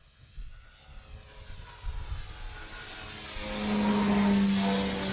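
Explorer BF F5J electric glider making a fast low pass: a rushing whoosh of air with a low steady hum. It swells over a couple of seconds to a peak about three and a half to four and a half seconds in, then starts to fade as the glider goes by.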